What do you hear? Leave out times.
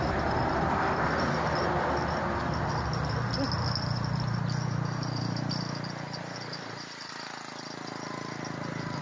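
Outdoor ambience.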